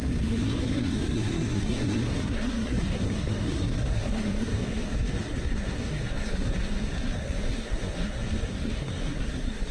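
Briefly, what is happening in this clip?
Motorcycle engine running steadily on the move, under heavy wind rumble on the microphone.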